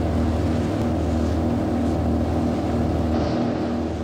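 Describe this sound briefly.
Naval patrol boat's engines running steadily under way: a low drone with a slow throb in the bass.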